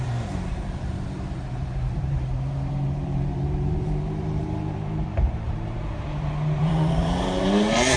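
BMW M4's twin-turbo straight-six running steadily, then revved hard near the end, its pitch climbing steeply to a loud sharp crack before settling back. Heard from inside another car.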